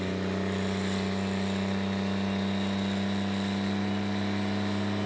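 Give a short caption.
Lifted Dodge Ram pickup's engine running steadily and loud through its large exhaust.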